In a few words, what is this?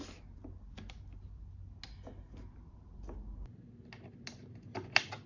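wooden jig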